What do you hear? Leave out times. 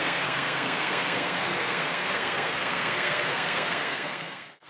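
HO-scale Märklin model trains running past on the layout: a steady, dense rushing rattle of wheels on the metal track.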